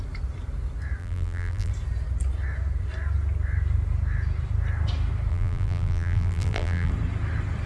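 A bird calling repeatedly: a run of about nine or ten short, evenly spaced calls, roughly two a second, from about one to six seconds in. Under it runs a steady low rumble, with a few sharp clicks.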